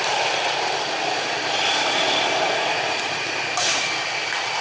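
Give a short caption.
Steady outdoor forest background noise with a thin high steady tone.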